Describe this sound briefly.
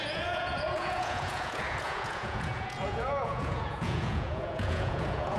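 Indoor basketball game: a basketball bouncing on a hardwood gym floor amid players' shouts and footfalls, all echoing in a large gymnasium.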